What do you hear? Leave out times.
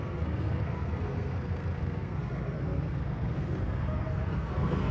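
Slow-moving street traffic close by.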